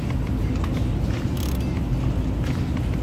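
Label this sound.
ratchet wrench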